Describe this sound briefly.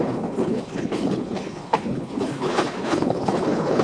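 Sri Lanka Railways Class S11 diesel multiple unit running over curving track and pointwork, heard from the open side of the train: a steady rolling rumble broken by irregular clicks and knocks of the wheels over rail joints and points.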